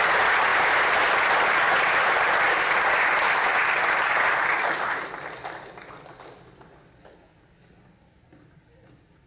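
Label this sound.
applause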